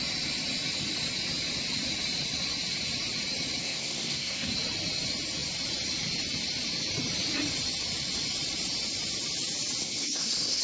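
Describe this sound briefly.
Four-spindle CNC wood turning lathe running, its cutters shaving four spinning wooden blanks at once: a steady hiss of cutting over the machine's low rumble.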